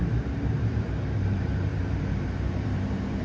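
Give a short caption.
Vehicle engines running nearby, a steady low hum of idling traffic.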